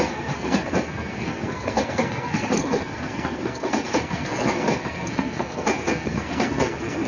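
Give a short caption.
Railway coaches of a passing express train, their steel wheels clattering rhythmically over the rail joints.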